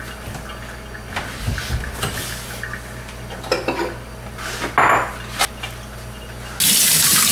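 Kitchen handling sounds: a few clinks and knocks of dishes and a cabinet, the sharpest about four and a half seconds in. About six and a half seconds in, a pull-down kitchen faucet turns on and runs steadily into the sink as bell peppers are rinsed under it.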